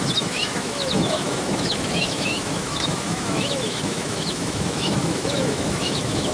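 Wild birds chirping over and over in short high notes, with a few fainter lower calls rising and falling now and then.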